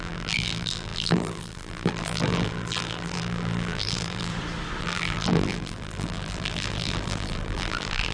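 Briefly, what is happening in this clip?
Car being driven: a steady engine and road drone with a few short, sharp knocks over it.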